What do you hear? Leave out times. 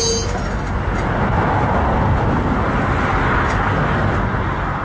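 Freight train wagon wheels squealing on the rails.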